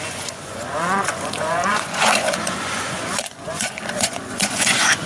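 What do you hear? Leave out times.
Ostrich eggshell cracking and snapping in a string of sharp cracks, a few at a time, as it is broken off by hand and struck with a hammer to free the lead cast inside.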